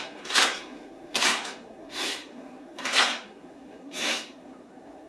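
A sheet of printer paper rustling and flapping as it is handled, in a string of about nine short, sharp rustles at an uneven pace.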